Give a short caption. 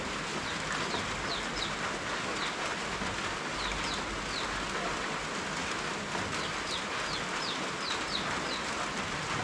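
Steady rain falling.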